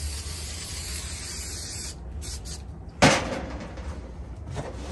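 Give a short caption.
Aerosol can of spray adhesive hissing in several bursts with short breaks.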